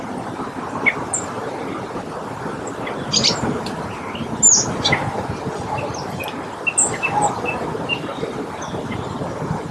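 Small woodland birds calling in short scattered chirps and thin high notes, busiest from about three to eight seconds in, over a steady background noise.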